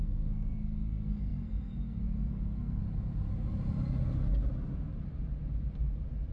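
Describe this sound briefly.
Car on the move.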